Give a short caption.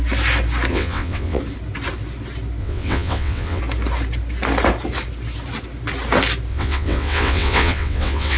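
Rustling and crinkling of a blue surgical gown and a paper-like wrap sheet being folded and smoothed by hand, in irregular scratchy bursts with a couple of sharper clicks, over a steady low hum.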